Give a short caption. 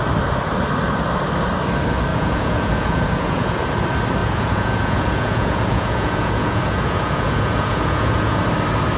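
Claas Lexion 570+ combine harvester at work: engine and threshing machinery running steadily, with a high thin whine over the rumble.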